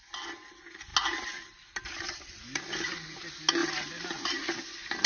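A metal spoon stirring and scraping curry masala frying in a large metal pot, the oil sizzling, with several sharp clicks as the spoon knocks against the pot.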